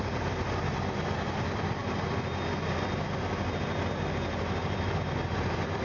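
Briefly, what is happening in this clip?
Ship's engine-room machinery running: a loud, steady mechanical din of diesel engines, pumps and electric motors.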